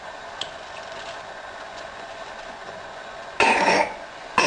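Two short, loud, breathy vocal bursts close to the microphone, about three and a half and four and a half seconds in, after a quiet stretch.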